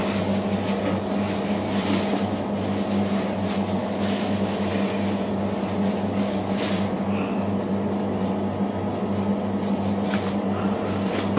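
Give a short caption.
Steady hum of a running appliance motor, with scattered light clicks and rustles.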